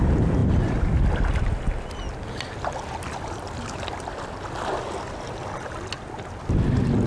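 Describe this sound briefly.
Wind buffeting the microphone over choppy water lapping around a wading angler.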